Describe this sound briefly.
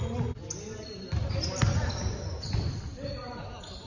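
A basketball bouncing repeatedly on a hardwood gym floor during a pickup game, a run of short thuds, with indistinct players' voices in a large indoor hall.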